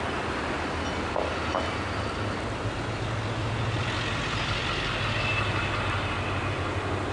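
A motor vehicle moving through the snow-covered lot, its sound swelling in the middle, over a steady rushing background. Two short knocks about one and a half seconds in.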